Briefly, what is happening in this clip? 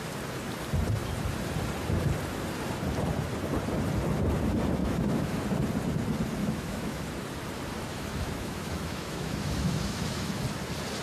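Steady heavy rain with thunder rumbling low several times.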